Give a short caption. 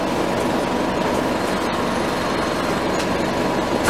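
Cabin sound aboard a 1996 NovaBUS RTS transit bus with a Detroit Diesel Series 50 inline-four diesel and Allison automatic transmission: a steady engine rumble with a few sharp knocks and rattles.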